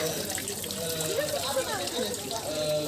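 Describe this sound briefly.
Background voices of people, children among them, talking, with a thin stream of water trickling from a pipe tap.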